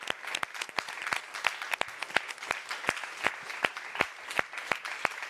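Applause from a small seated audience, with individual hand claps standing out sharply at an even pace of about three a second over the general clapping.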